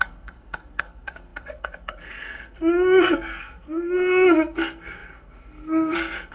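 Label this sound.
dog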